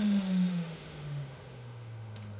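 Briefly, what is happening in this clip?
Hoover Constellation model 84 spherical canister vacuum running with a steady hum and airy hiss, floating on its cushion of exhaust air, its motor running smoothly though never lubricated in over a decade.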